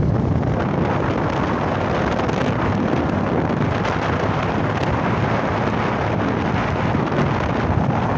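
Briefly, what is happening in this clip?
Loud, steady rush of wind buffeting the microphone on a moving motorcycle.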